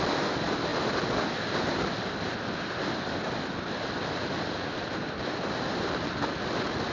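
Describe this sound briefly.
Steady rush of wind and tyre noise from a car driving along a road, with a faint low engine hum underneath.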